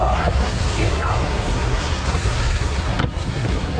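Wind buffeting an action camera's microphone over the rush of water spray from a cable-towed wakeboard, with short shouts in the first second or so and a brief knock about three seconds in as the board meets a kicker.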